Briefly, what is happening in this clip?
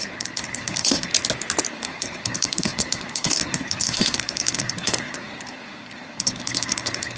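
Typing on a computer keyboard.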